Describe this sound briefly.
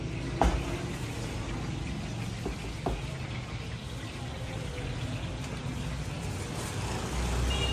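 Steady low rumble of road traffic with a few sharp knocks of a metal pot.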